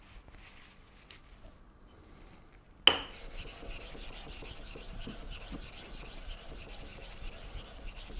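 A sharp click about two and a half seconds in, then steady back-and-forth scrubbing of a flat block on a wet 4000-grit Japanese water stone.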